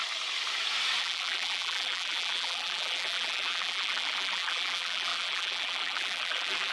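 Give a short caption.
Marinated fish pieces frying in hot ghee in a karahi.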